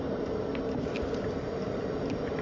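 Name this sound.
diesel heater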